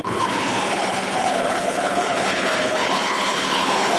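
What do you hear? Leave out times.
A siren wailing.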